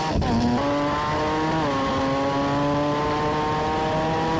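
Drag car engine running at full throttle down the strip, its pitch climbing steadily. The pitch drops sharply at two gear changes, about half a second in and just under two seconds in.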